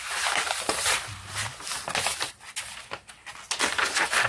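Paper pages of a handmade junk journal being turned and flipped by hand, a run of short soft rustles that bunches together near the end.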